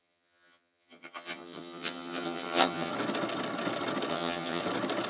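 Janome Skyline S7 sewing machine stitching an overedge stitch with its M foot to finish a raw fabric edge. It starts after about a second of silence with a few clicks, then runs steadily, with one sharp click about two and a half seconds in.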